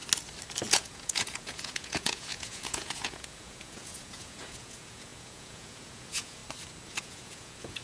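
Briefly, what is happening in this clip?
Plastic wrapper of a Topps baseball card pack being torn open and crinkled.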